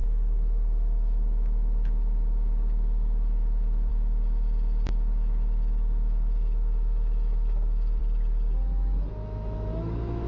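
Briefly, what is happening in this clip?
Diesel engine of a New Holland 328 skid steer, heard from inside its cab, running steadily.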